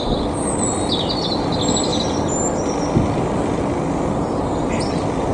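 Small birds chirping, with short high notes and a quick twittering run about one and a half seconds in, over a steady background noise. The airliner itself is not heard.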